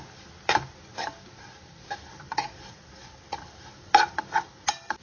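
Spoon scraping and knocking against a nonstick pan while stirring grated coconut in jaggery syrup, about nine irregular strokes over a faint steady sizzle. The mixture is being stirred until it comes together as a sweet coconut filling.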